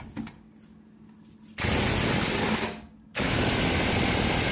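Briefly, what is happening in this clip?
Impact wrench hammering on a 19 mm suspension bolt to loosen it, in three bursts.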